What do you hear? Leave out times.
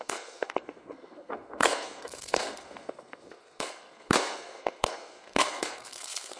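Fireworks and firecrackers going off.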